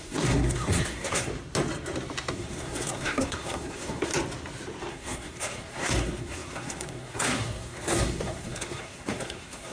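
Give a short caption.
Irregular knocks and clicks as wires and connectors are handled and pushed onto the terminals of an electric heat pack inside a sheet-metal air handler cabinet.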